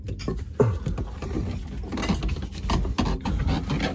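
Footsteps and rustling from a phone held in the hand while walking: a steady run of irregular scuffs and knocks.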